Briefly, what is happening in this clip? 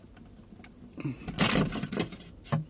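Hard plastic trim cover of the windscreen sensor housing being worked loose by hand.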